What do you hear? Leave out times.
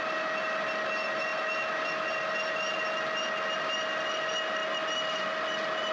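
Metal lathe running at steady speed, its spindle and gear drive giving a constant whine of several steady tones, during a single-point threading pass on a half-inch shaft.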